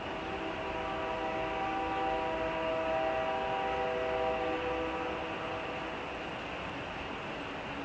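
A distant horn sounding one long, steady chord of several tones for about five seconds, swelling and fading, over a steady background hiss.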